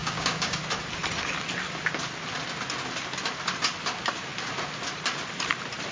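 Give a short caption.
Steel pot of cassava stew in coconut milk simmering on a gas stove, with many small irregular pops and bubbling as it comes to the boil. A low steady coo-like hum sits beneath.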